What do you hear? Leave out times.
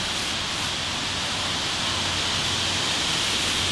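Steady, even hiss of background noise with no distinct event.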